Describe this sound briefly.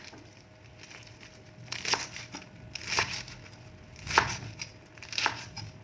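Cleaver chopping lettuce leaves on a wooden cutting board.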